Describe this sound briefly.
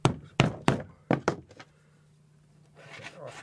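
A claw hammer and hand tools knocking against the nails and wooden stretching board of a nailed-out beaver pelt.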